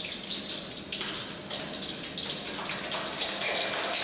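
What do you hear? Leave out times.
A large group of children making rain with their hands.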